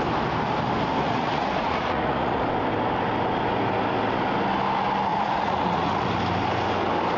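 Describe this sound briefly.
Heavy diesel trucks passing on the highway one after another.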